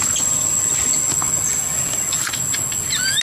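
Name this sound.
monkey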